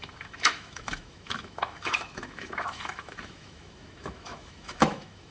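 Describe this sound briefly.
Hands squishing, pressing and pulling a very watery, runny slime: irregular wet squelches and sticky pops, some sharp.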